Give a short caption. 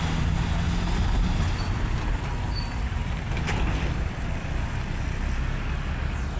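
Diesel trucks passing one after another on a hill climb, their engines droning low under load and swelling and fading as each goes by. A steady high whine runs over the top, and there are a couple of sharp clicks.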